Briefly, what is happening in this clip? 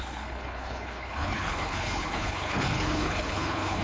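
Garbage truck's diesel engine running, its revs stepping up and down several times.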